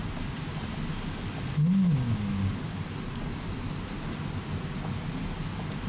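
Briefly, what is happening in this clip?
Kitchen clatter of cookware and utensils: scattered sharp clinks and knocks of pots, pans and chopsticks over a low steady background.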